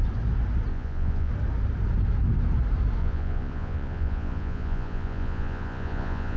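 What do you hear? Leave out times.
City street traffic.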